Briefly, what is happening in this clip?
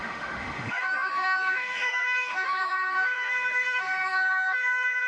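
Dutch ambulance two-tone siren alternating between a high and a low note, over traffic noise.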